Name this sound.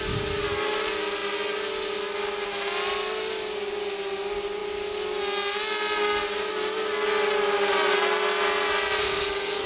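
quadcopter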